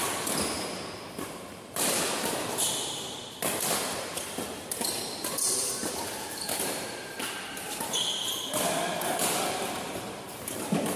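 Badminton rackets striking the shuttlecock in a doubles rally, a string of sharp hits every second or two, each echoing through the hall.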